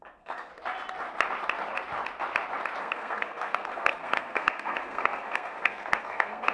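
Audience applauding, many hands clapping together; it starts a fraction of a second in, just after a short silence.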